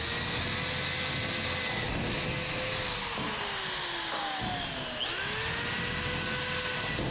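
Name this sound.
drill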